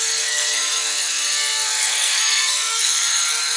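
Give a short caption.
Angle grinder with a thin cut-off wheel cutting through sheet steel, a steady high whine over a harsh hiss, as a patch panel for a car's radiator support is cut along its line.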